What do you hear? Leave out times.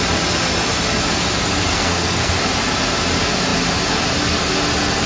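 ZBAITU 30 W blue-diode laser cutter running a cut, its cooling fans giving a steady, even whir with a faint high whine over it.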